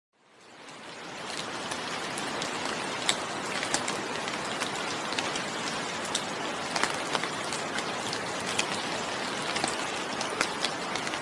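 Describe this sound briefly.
Steady rainfall: a dense hiss with many individual drops ticking sharply on a surface.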